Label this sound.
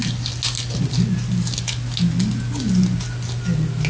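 slime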